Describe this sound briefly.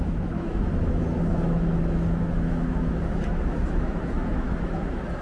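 City street traffic: a steady mix of passing and idling vehicles, with a low engine hum that swells and fades.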